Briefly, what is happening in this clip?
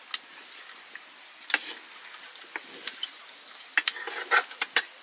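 Metal spatula scraping and clinking in a metal wok of frying meat.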